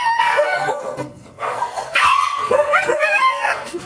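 A Shiba Inu screaming while held and restrained by vet staff: long wailing cries that glide up and down in pitch, then a run of quick, shorter yelps near the end.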